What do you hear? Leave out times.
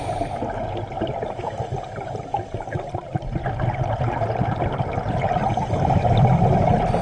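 Scuba diver breathing through a regulator underwater.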